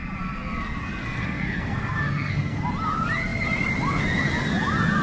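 Steel looping roller coaster train running along its track: a steady low rumble with many overlapping high-pitched screams from the riders rising and falling over it, growing busier about halfway through.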